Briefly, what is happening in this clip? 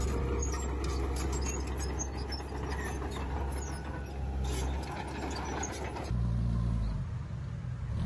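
Diesel engines of earthmoving machinery running steadily.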